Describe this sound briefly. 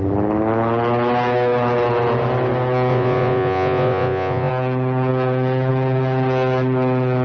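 Biplane's piston engine droning in flight.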